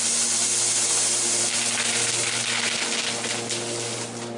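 Coca-Cola Zero and Mentos geyser erupting: a loud spraying hiss of foaming soda jetting into the air. About a second in it breaks up into crackly spatter, then fades near the end.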